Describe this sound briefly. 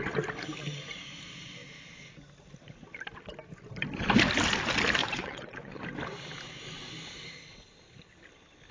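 Scuba regulator exhaust underwater.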